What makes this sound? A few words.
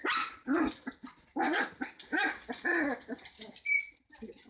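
puppy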